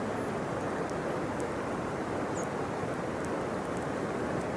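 Outdoor ambience: a steady rushing noise with a few faint, scattered high ticks and two brief high chirps.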